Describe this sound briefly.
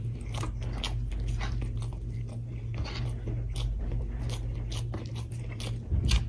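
Close-miked chewing of rice and braised beef ribs eaten by hand.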